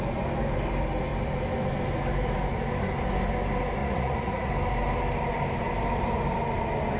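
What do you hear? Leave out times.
Interior of a Singapore MRT Circle Line train running through a tunnel. Wheels on the rails make a steady rumble under an even motor whine, with faint ticks over the top.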